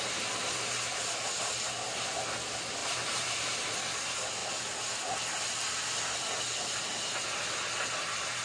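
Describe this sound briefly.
Hot-water pressure washer spraying a steady high-pressure jet onto a tractor pony motor: a continuous hiss of spray with a steady low hum underneath.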